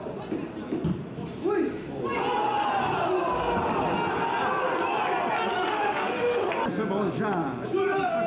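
Football commentator's voice, with a thud about a second in and then a long, sustained stretch of voice lasting several seconds in the middle.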